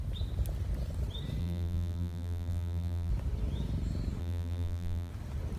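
Three short, high chirps of a small bird, faint, over a low outdoor rumble.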